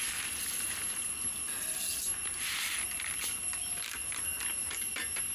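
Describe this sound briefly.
Thin plastic food packet crinkling and rustling as roasted vermicelli is shaken out of it into a pot.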